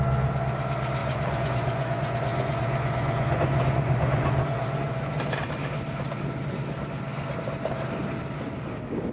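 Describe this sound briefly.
Freight train rolling past at close range, its car wheels clicking over the rail joints amid a steady rumble.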